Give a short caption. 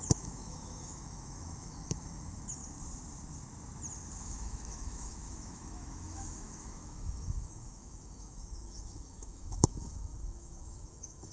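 A football being kicked.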